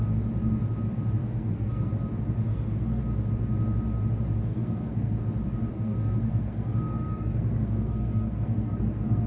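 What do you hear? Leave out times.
Steady mechanical hum with a thin, high-pitched whine running through it, unchanging throughout.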